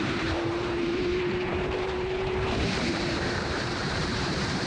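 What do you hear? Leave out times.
Formula Gloria's 1000 cc Yamaha motorcycle engine at high revs on track, with a high, steady engine note and heavy wind rush.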